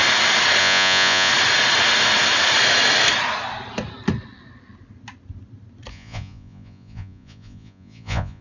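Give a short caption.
Handheld heat gun blowing hot air onto a phone's glass back to soften the adhesive.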